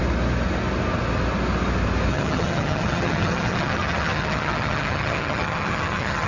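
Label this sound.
wheel loader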